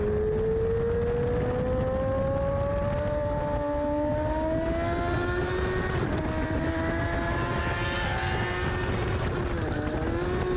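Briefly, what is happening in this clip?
A 2014 Kawasaki ZX-10R's inline-four engine running hard on track.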